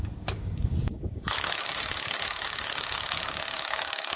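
Bosch GDX18V-1800C cordless impact driver hammering on a conveyor roller flange bearing's mounting bolt: a dense, steady rattling that starts suddenly about a third of the way in. Before it, a few light metal clicks as the bolt and washer are handled.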